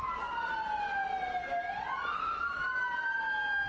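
Two emergency vehicle sirens wailing at once, each slowly gliding down and up in pitch so that the two tones cross each other.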